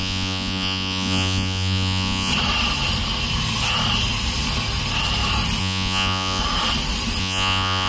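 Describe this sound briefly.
Gas cutting torch burning with a loud, steady hiss, its flame pushed deep inside a motorcycle muffler to cut out the internal baffles.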